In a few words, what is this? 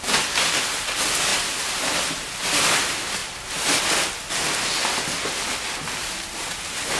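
plastic sheeting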